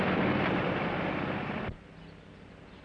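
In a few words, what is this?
car engine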